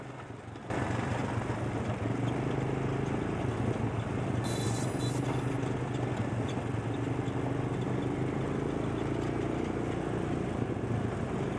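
Quad bike (ATV) engine running steadily under way on a dirt road, heard from on board, with road and wind noise; it gets louder about half a second in.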